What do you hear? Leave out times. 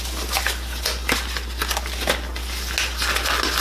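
Black nitrile gloves being pulled on by hand.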